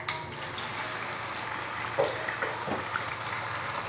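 A urinal flush valve on an American Standard Washbrook urinal is pushed with a sharp click about a quarter second in. Water then rushes steadily through the valve into the bowl, with a couple of brief knocks partway through.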